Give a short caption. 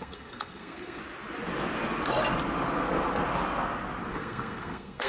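Rusty metal toy-truck hubcaps and white-wall rings being pried off the wheels by hand: irregular clicks of metal on metal.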